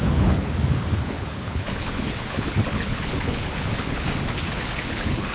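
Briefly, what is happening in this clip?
Heavy rain pouring steadily, with thunder rumbling low underneath. The sound of the rain shifts abruptly several times.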